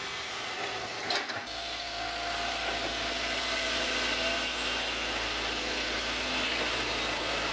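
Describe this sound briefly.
Hitachi crawler excavator's diesel engine working under load as the boom pushes against an oil palm trunk, with a run of sharp cracks and knocks from the trunk and the machine.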